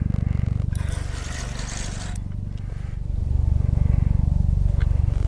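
Wind buffeting the microphone: a low, fluttering rumble that eases off briefly and swells again about three seconds in.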